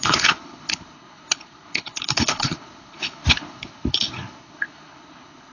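Typing on a computer keyboard: irregular bursts of keystrokes entering a line of code, stopping about four and a half seconds in.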